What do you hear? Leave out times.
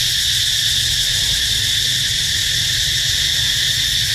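Steady, high insect chorus buzzing continuously.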